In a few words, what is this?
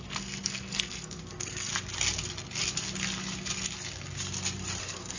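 aluminium foil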